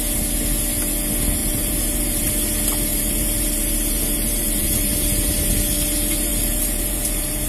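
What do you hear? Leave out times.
Fishing boat's engine running with a steady hum.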